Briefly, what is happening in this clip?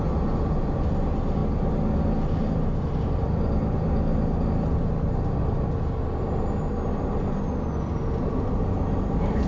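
City transit bus running, heard from inside the cabin during a ride: a steady engine and drivetrain rumble whose pitch rises and falls as the bus speeds up and slows. A faint high whine glides down in pitch several times.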